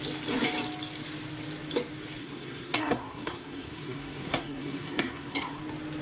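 Sliced onions sizzling in hot oil in a metal pot while a metal ladle stirs them, knocking and scraping against the pot several times, some knocks ringing briefly.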